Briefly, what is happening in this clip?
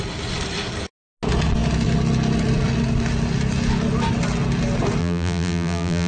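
Stick (arc) welding on a tractor's pedal shaft: the electrode arc crackles and sizzles steadily, with a steady low hum underneath.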